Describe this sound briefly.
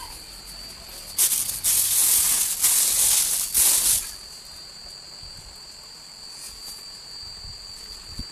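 Plastic packaging crinkling and rustling as a TV is handled out of its wrapping, in two long bouts.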